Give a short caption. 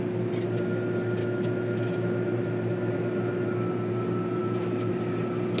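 Inside a JR Kyushu 305 series EMU car standing still: the onboard equipment and air conditioning give a steady hum with a constant mid-pitched tone.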